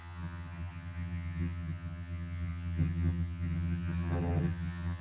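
Ram pickup truck with a welding-rig bed, towing a trailer, driving slowly past at close range: a steady, low engine rumble.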